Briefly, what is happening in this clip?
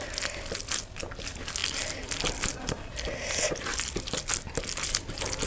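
Wet eating sounds of rice soaked in kadhi: chewing and lip smacks as short, sharp clicks, mixed with the squish of a hand working the rice and kadhi on a steel plate, over a low steady hum.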